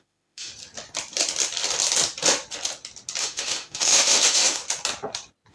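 Small jewellery packaging being handled and unwrapped: irregular rustling and crinkling with many quick clicks and crackles, starting about half a second in and stopping just before the end.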